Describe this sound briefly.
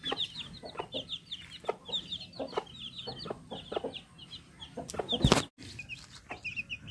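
Aseel chicks peeping rapidly and almost without pause, high-pitched.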